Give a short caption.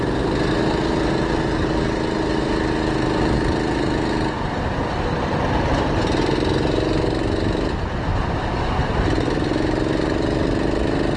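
A go-kart's small engine heard close up from on board, running hard down the straights and easing off for the corners.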